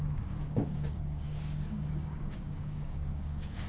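Steady low mechanical hum inside a moving gondola cabin as it travels along the cable, with a single light knock about a second in.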